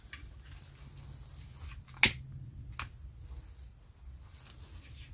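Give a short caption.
Handling noises at a work table: a satin doll dress rustling, with scattered sharp clicks and taps as a marker and other small tools are picked up and put down.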